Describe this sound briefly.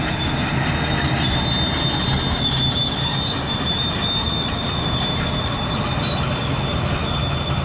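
Steady rumble and hiss of a vehicle travelling along the road, with a thin, high, steady whine over it.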